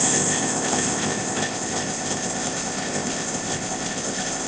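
Cue lathe running steadily, spinning a cue butt as Irish linen thread winds onto it, with a steady high hiss over the motor's hum.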